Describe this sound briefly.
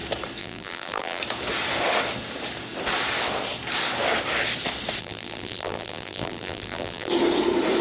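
Gloved hands working bread sandwiches through wet batter and a tray of breadcrumbs: irregular crumbly rustling and wet squelching, with a few sharp knocks, over a low steady hum.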